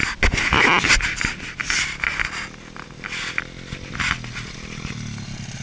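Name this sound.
dirt bike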